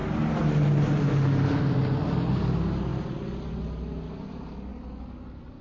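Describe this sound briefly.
Propeller aircraft flying past.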